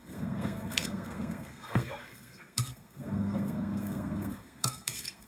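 Hands kneading and squishing raw ground-beef filling with chopped carrot, onion and egg yolk in a glass bowl. It comes in two low, squelching stretches, with a few sharp clicks in between.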